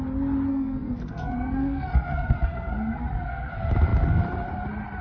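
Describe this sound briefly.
Car drifting: tires squealing with a wavering pitch over a running engine.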